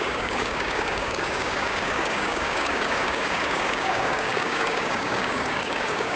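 Audience applauding a choir: a dense, steady sound of many hands clapping.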